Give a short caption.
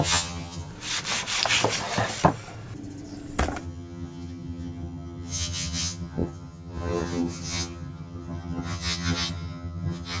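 A large knife slicing and trimming raw lamb on a wooden cutting board: repeated short scraping strokes and knocks of the blade on the board.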